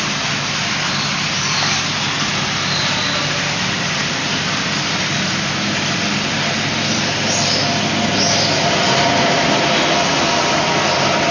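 Eurasian otter giving short, high-pitched chirping calls: a few faint ones early on, then two clearer ones about seven and a half and eight and a half seconds in, over a steady low hum.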